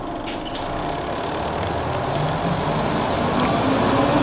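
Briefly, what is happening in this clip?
1999 Nova Bus RTS-06 transit bus, with a Detroit Diesel Series 50 diesel and ZF Ecomat automatic transmission, pulling away and gathering speed.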